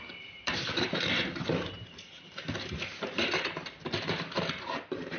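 Hands rummaging in a cardboard box, with hard plastic toy parts knocking and scraping against the cardboard as a plastic wing piece is pulled out. The handling comes as irregular knocks and rustles, with a sharper knock about half a second in.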